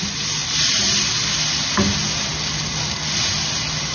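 Watery butter-and-flour roux sizzling on high heat in a nonstick frying pan while a wooden spatula stirs it, with a single knock about two seconds in.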